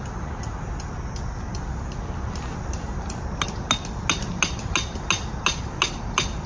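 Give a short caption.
Hammer driving a tent peg into the ground.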